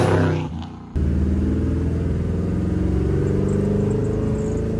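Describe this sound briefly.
1955 Chevy Bel Air's 383 V8 accelerating.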